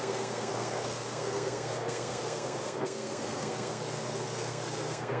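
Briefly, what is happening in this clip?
Paint spray gun hissing in long passes. The hiss cuts out briefly several times as the trigger is let off.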